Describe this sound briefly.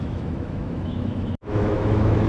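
Roadside traffic, with a passenger jeepney's diesel engine passing close.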